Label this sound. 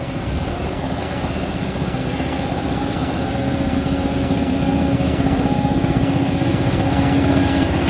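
diesel locomotive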